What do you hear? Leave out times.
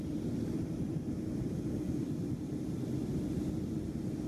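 Steady low roar of jet engines and rushing air heard inside the cabin of a Southwest Airlines Boeing 737 climbing out after takeoff.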